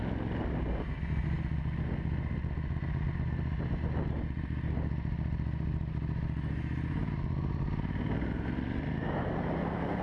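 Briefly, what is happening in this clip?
Ducati Hypermotard SP 821's L-twin engine running through a Termignoni full race exhaust while riding at low speed.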